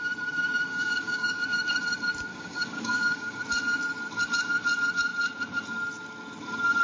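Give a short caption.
Metal lathe running while a high-speed-steel tool bit parts off a threaded stud bolt under flowing coolant. A high whine that slowly falls in pitch rides over the machine's hum.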